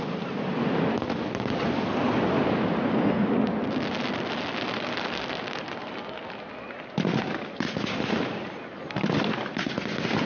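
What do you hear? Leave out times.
Aerial fireworks display: a rapid stream of sharp shell bangs over a dense crackle.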